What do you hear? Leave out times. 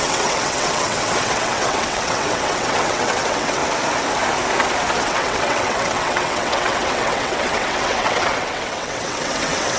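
Large-scale model steam locomotive and train running along the track.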